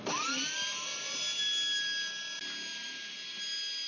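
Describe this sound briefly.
A few handling knocks.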